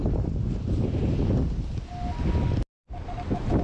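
Wind buffeting the microphone with a steady low rumble. About two seconds in, a metal detector gives a short target signal, a lower beep rising to a higher one, and after a brief dropout it sounds a run of short, lower beeps near the end, signalling a buried coin.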